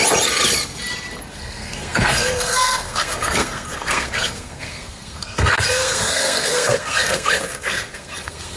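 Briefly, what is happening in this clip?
Traxxas Maxx 1/10-scale electric RC monster truck driving in repeated bursts of throttle: its brushless motor whines up and down in pitch, with tyre noise and several sharp knocks.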